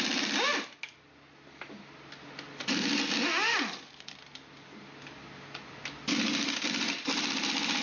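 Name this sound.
impact wrench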